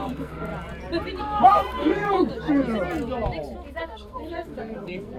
hosingen, soccer field
At the villages soccer field during the second half of a game with two local football teams.. The sound of the referee pipe, ball attacks, a foul and conversations of the local fans and visitors.
Hosingen, Fußballfeld
Beim Fußballfeld des Ortes während der zweiten Halbzeit eines Spiels mit zwei regionalen Fußballmannschaften. Das Geräusch der Pfeife des Schiedsrichters, Ballangriffe, ein Foul begleitet vom Unterhaltungen und Kommentaren der lokalen Fans und Zuschauer.
Hosingen, terrain de football
Sur le terrain de football du village durant la seconde mi-temps d’un match entre deux équipes locales. On entend le sifflet de l’arbitre, des attaques de balles, une faute et les conversations des supporters locaux et des visiteur